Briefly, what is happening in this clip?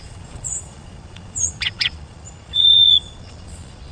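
Wild songbirds calling at a seed spot.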